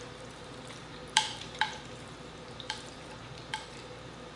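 Wooden chopsticks clicking and tapping as they pick through a plate of noodles: about five short, sharp clicks at uneven intervals, the loudest about one and a half seconds in, over a faint steady hum.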